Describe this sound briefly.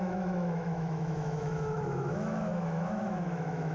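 Drone's motors and propellers whining, heard from its on-board camera.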